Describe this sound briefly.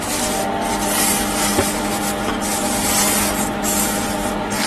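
Fingers handling and turning over a plastic manta ray toy figure, with soft rubbing and scuffing of hand on plastic and a few light ticks. A faint steady hum sits underneath.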